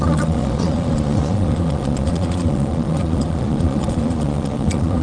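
Steady low rumble of background room noise, with a few faint clicks from the aluminium frame and its hardware being handled, and one sharper click near the end.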